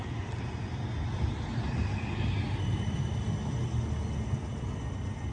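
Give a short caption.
CAF Urbos 3 light rail tram approaching and pulling into a stop.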